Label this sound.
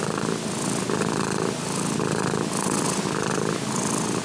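cat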